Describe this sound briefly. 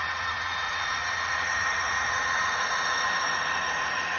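Model railway diesel locomotive running past close by.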